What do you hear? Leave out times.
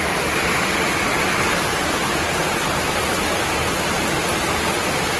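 Heavy rain pouring steadily, a dense even hiss.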